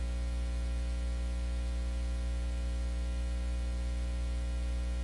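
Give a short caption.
Steady low electrical hum with a stack of overtones over a faint hiss, unchanging throughout: mains hum in the audio line, with no programme audio playing.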